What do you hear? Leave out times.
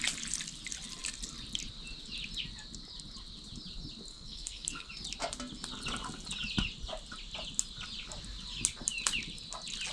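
Birds calling in many short, quick chirps over a steady high-pitched drone.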